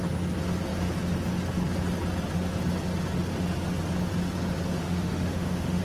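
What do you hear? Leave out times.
Rice combine harvester running steadily while cutting: a constant low engine drone with an even machinery noise over it.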